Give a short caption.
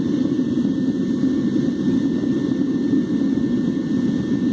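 Backyard metal-casting furnace's burner and air blower running steadily: a deep, even rushing noise with a faint high whine above it.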